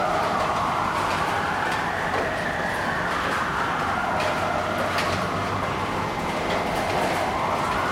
Daren St., 淡水區, New Taipei City - Fire engines
Traffic sound, Fire engines, Wet and cold weather
Zoom H2n MS+XY